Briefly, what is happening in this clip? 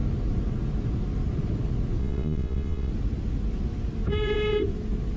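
Steady low rumble of idling traffic.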